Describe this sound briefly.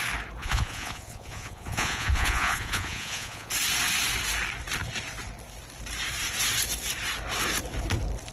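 Soap-soaked kitchen sponge being squeezed and lifted in thick sudsy foam: a series of wet squishes and crackling suds, with sharp little pops in between.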